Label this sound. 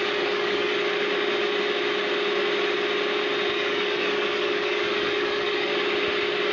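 electric motor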